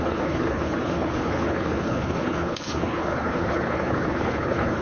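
A steady machine hum, with one short, sharp metallic clink about two and a half seconds in.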